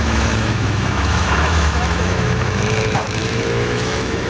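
Off-road 4x4's engine running steadily, joined over the last two seconds by a whine that climbs slightly in pitch.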